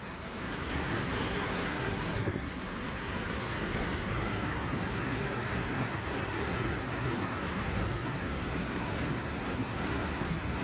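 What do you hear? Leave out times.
Water rushing out of the open gates of a dam spillway.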